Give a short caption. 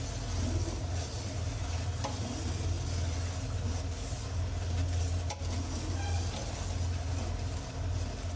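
Tomato masala sizzling in a large pot as ground spices are stirred in with a spoon, with a few sharp clicks, over a steady low hum.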